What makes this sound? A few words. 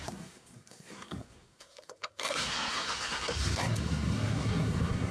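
van engine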